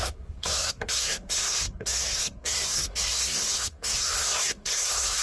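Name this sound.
steam cleaner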